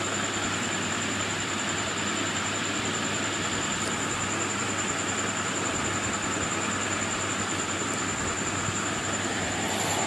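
Steady background noise in a pause between spoken lines: an even hiss with a constant faint high-pitched whine, unchanging throughout.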